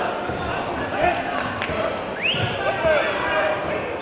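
Echoing sports-hall bustle around a kickboxing bout: overlapping shouting voices, with a few short knocks and a brief rising squeak about two and a half seconds in.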